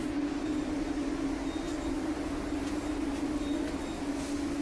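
MBTA Red Line subway train pulling out of the platform: a steady hum with rumbling noise.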